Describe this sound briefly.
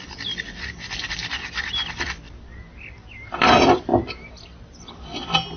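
A small brush scrubbing metal lighter parts in soapy water in a plastic tub, in a few stretches of bristly rubbing. Several short knocks sound as the parts are handled and set down.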